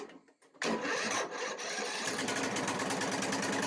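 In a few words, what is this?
lawn mower engine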